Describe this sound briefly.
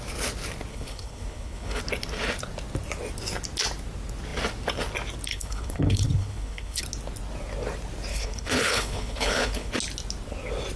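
Close-miked eating of chocolate snacks.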